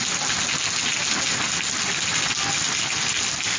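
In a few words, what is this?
rain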